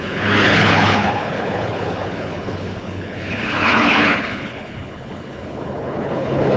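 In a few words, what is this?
car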